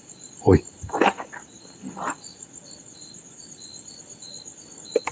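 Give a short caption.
Crickets chirping steadily in the dark.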